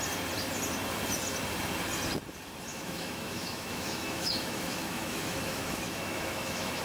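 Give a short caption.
Diesel-hauled freight train rolling past with its brakes applied, the brake shoes squealing in several steady tones over the rumble of wheels on rail. The brakes are dragging so hard that they are burning.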